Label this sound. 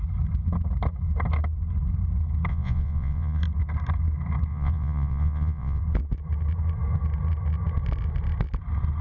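wind noise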